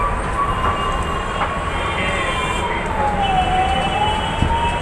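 A siren wailing slowly up and down, taking about four seconds per rise and fall, over a steady low background noise.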